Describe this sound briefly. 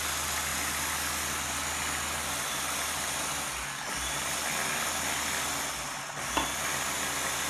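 Small press-top blender motor running as it blends a green smoothie, a steady whirr of blades churning fruit and water. It pauses briefly several times as the top is let up and pressed again, with a few knocks of the jar and lid.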